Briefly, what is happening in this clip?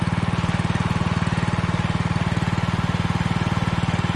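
12 hp Copperhead mud motor running steadily at speed, a fast, even engine pulse.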